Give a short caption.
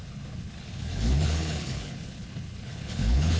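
Mazda6 sedan's engine revving in about eight short bursts, each rising and falling in pitch, with a steady idle between them, as the car tries to drive out of deep snow.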